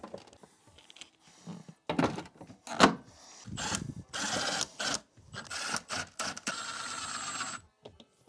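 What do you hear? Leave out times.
Plastic window air conditioner being fitted back into a window frame: knocks, clunks and scraping of its plastic housing.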